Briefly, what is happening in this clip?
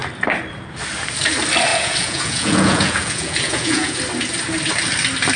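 Metal brake parts and tools clinking, with liquid splashing, while a rear drum brake is washed in a tub of cleaning fluid and wiped down.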